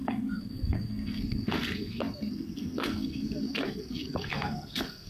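Crickets keeping up a steady high-pitched drone, over a low steady hum, with irregular scuffs and clicks of footsteps on a dirt path.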